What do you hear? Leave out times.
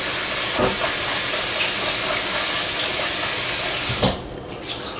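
Dishes and utensils clinking and knocking in a kitchen.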